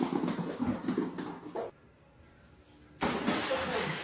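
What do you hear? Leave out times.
Indistinct voices.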